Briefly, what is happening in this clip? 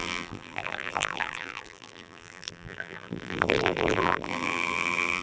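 Scuba diver breathing through a regulator underwater.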